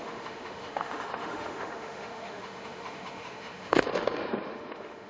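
A series of sharp cracks and pops, then one loud bang about three and a half seconds in followed by a spatter of crackling, ringing out between buildings.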